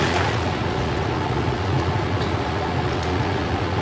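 Indoor pool hall ambience: a steady low mechanical hum, such as ventilation or filtration plant, under an even wash of water and room noise.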